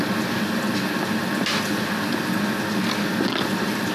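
Knife cutting the stems off fresh collard greens: two sharp cuts, about one and a half seconds in and again about two seconds later, over a steady low hum.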